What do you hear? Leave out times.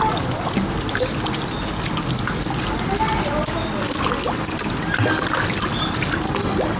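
Water trickling and lapping with a scatter of soft taps and pattering from a flock of Humboldt penguins shuffling on wet concrete, and a few brief faint chirps.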